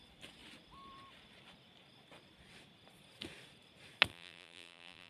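Hands working dry, stony soil over a small grave: faint scraping and a few light taps, with one sharp knock about three-quarters of the way through, over quiet outdoor background.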